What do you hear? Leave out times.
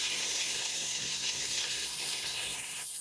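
Stick welding (shielded metal arc) with a 3/32-inch 6010 electrode: the arc runs as a steady hiss while it lays a keyhole root pass on 2-inch Schedule 80 pipe.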